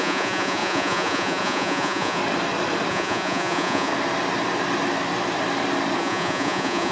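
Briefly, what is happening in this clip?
Diesel engines of a Renault Midlum and a Scania P400 fire engine idling steadily.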